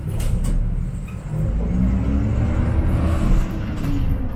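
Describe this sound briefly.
City bus under way.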